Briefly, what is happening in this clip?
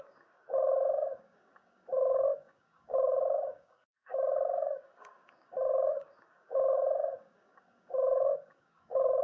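Collared doves (puter geni and deruk jawa) cooing.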